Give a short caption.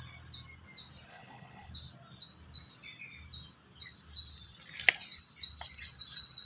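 Small birds chirp rapidly and without a break over a steady high insect buzz.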